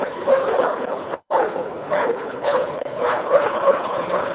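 Several dogs barking and yipping, the calls overlapping without pause. The sound cuts out completely for a moment about one and a half seconds in.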